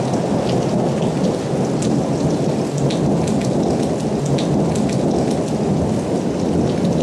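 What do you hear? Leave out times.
Rain falling steadily with low rumbles of thunder.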